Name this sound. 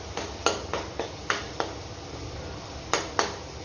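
spoon stirring pan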